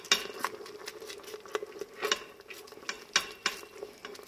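A spatula stirring sauce in an Instant Pot's stainless steel inner pot, with scraping and several irregular knocks against the pot as the cornstarch-thickened sauce is worked on sauté.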